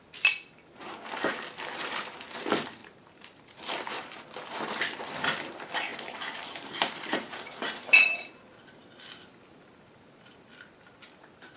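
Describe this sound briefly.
Small metal tin of Remington percussion caps being worked open by hand: sharp metallic clicks and clinks.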